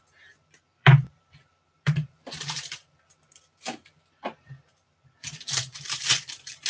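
Foil trading-card pack wrappers crinkling and being torn, with sharp clicks of cards being handled. There are short rustles around the middle and a longer crinkling stretch near the end.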